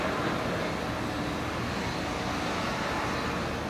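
Steady outdoor rumble with a faint engine hum running through it, no single event standing out.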